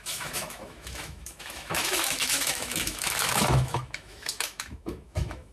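Kitchen things being handled: rustling and clicking, busiest in the middle, with dull knocks about three and five seconds in.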